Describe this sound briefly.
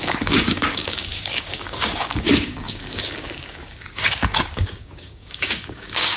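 Hands squeezing, pressing and stretching a large lump of glossy slime, giving irregular wet squelches, crackles and pops.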